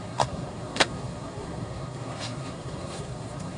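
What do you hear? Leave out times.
Scattered sharp clicks and light taps, about ten in all, as hookup wire and a small screwdriver are worked into a screw terminal block on a circuit board, over a steady low hum.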